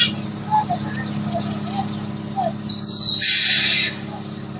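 Birds chirping over a steady low engine hum, with a sharp hiss lasting about half a second around three seconds in.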